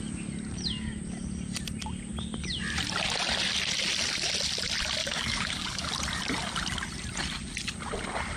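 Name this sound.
cast net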